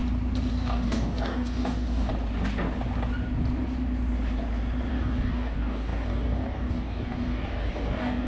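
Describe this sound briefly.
Heavy diesel truck engine running with a steady low rumble.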